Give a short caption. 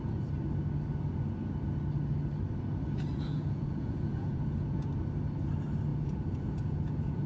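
Boeing 737 cabin noise while taxiing: a steady low rumble with an engine hum at taxi power, heard from inside the cabin.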